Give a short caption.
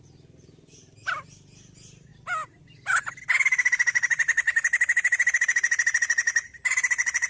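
White-crested laughingthrush (poksay jambul) calling: a run of short, sharp chirps with a few swooping whistles.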